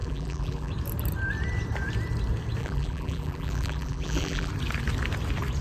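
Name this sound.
bird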